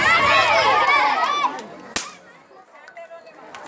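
Several children's voices calling out over one another for about a second and a half, then a single sharp crack about two seconds in.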